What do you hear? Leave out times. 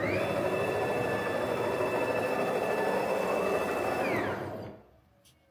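Onefinity CNC router's stepper motors driving the gantry along its ball screws in a jog move.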